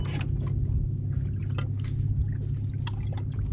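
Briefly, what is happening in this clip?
A bass boat's electric trolling motor giving a steady low hum, with scattered clicks and knocks around the boat.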